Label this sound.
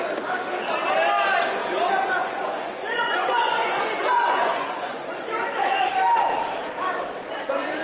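voices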